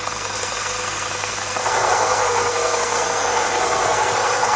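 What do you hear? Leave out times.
Robert Sorby ProEdge belt linisher running with a steady motor hum.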